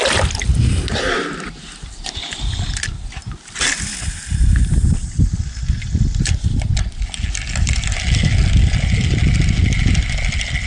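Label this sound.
fishing reel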